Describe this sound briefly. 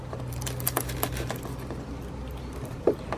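Handling noises from a small plastic TV speaker and its wires being worked out of the set's mount.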